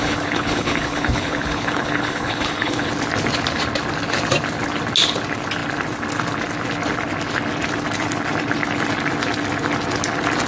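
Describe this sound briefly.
Creamy coconut-milk sauce with mussels bubbling steadily at a simmer in a pan, over a steady low hum.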